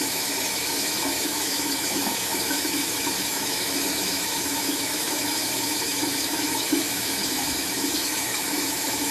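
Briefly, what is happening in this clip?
Bathroom sink tap running steadily into the basin during face washing, with a few brief knocks and splashes.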